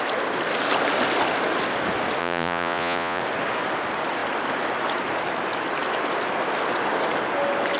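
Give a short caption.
Small waves washing against the shore.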